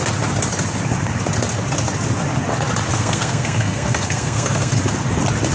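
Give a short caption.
Amusement-park ride train running along its track: a steady low locomotive rumble with the cars rattling and many irregular sharp clicks from the wheels and couplings.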